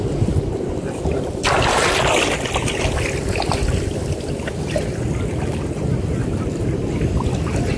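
Wind buffeting the microphone over shallow sea water, a low unsteady rumble, with a brief louder rush of noise about one and a half seconds in and a faint steady hum underneath.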